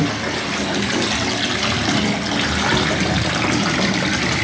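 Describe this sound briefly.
Water in a bathtub sloshing and splashing around sneaker-clad feet moving in it, as a steady watery rush with small irregular splashes.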